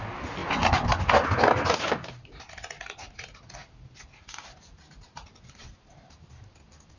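A stiff paper sheet rustles loudly as it is handled for about two seconds. Then come quieter, scattered snips of scissors cutting out the paper pattern.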